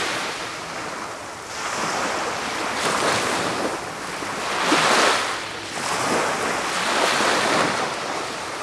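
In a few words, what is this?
ocean waves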